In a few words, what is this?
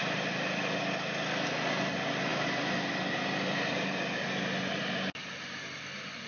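lawn mower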